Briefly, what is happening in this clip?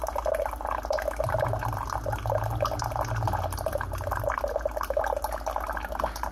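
Keurig single-serve brewer running a brew cycle.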